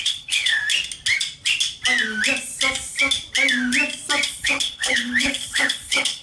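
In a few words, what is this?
whistle and clappers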